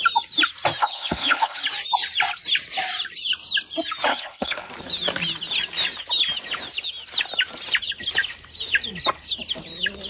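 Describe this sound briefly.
Chickens clucking, with many short, high chirping calls in quick succession throughout.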